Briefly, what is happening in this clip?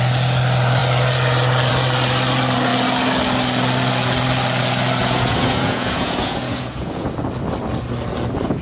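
Ford four-wheel-drive tractor's diesel engine labouring hard under load as it pulls a loaded dump trailer up a gravel hill.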